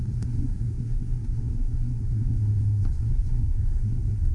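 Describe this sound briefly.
2001 Chevrolet Silverado 2500 pickup truck being driven: a steady low engine drone with road rumble.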